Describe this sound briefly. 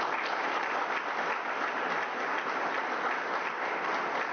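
Audience applauding: many hands clapping together in steady applause that starts suddenly.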